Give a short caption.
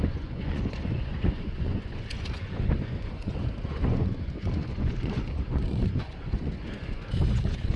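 Mountain bike rolling fast along a dirt singletrack, heard as a rough rumble of tyres and trail vibration with wind buffeting the camera's microphone, and a few sharp clicks or rattles from the bike.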